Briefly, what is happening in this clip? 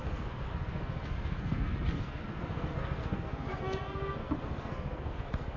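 Motorcycle engine running steadily on the move, its low firing pulse dominant throughout.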